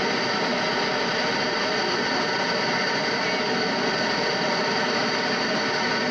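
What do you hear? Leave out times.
Large multi-jet fountain spraying, a loud steady rush of falling water with a faint steady hum beneath it.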